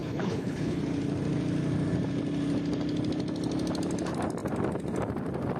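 A 70cc motorcycle engine running at a steady speed while being ridden, with a steady drone. Near the end the engine drone weakens and wind buffeting the microphone takes over.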